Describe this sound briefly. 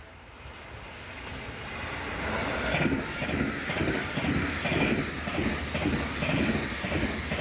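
A train passing.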